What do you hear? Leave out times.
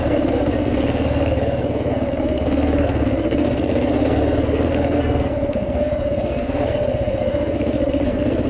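Dual-sport motorcycle engine running at low trail speed over rough, rocky ground, with the bike clattering as it jolts over rocks.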